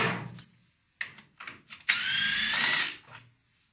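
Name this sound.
power tool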